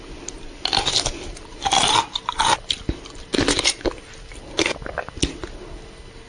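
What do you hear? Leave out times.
Crisp bites and wet, crunchy chewing of whole pickled cucumbers, close to a microphone, with many irregular crunches throughout.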